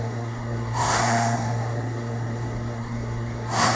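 A man's breathing during sit-ups: two forceful exhales, each about half a second long and nearly three seconds apart, the breath of effort with each rep. A low steady hum runs underneath.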